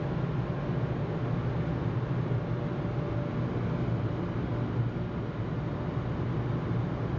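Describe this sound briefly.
Karcher Opti Wash 8000 gantry dryer's blowers running, a loud steady rush of air with a faint steady whine over it, heard from inside the car as the dryer passes over.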